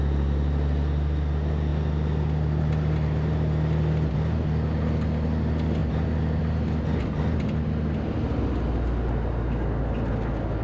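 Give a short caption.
Peterbilt 362 cabover's Caterpillar diesel engine running steadily under way, with the engine pitch shifting a few times as it goes.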